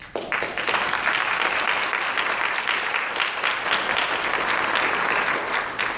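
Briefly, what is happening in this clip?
Audience applauding.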